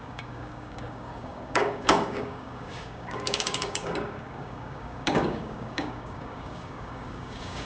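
A socket wrench ratchet clicking in a quick run about three seconds in, with a few metal knocks before and after, as a socket and torque wrench are fitted to a steering rack's adjuster plug to set its preload.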